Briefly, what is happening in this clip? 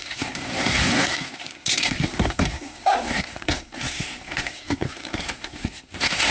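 A box cutter slitting the tape on a cardboard box, with scraping and clicks as the cardboard flaps are pulled open.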